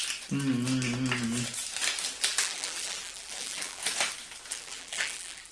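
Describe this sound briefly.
Paper packaging rustling and crinkling as it is handled and folded.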